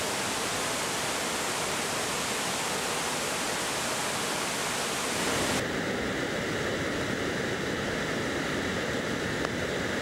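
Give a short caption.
Barron Falls in flood: floodwater pouring over the rocks in a steady, dense rush.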